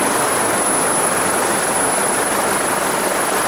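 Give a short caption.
Helicopter noise heard from on board.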